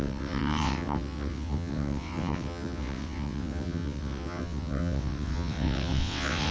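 A cat purring faintly and steadily, with a few faint ticks.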